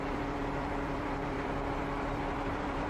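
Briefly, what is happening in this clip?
International 4900's DT466 diesel engine idling steadily.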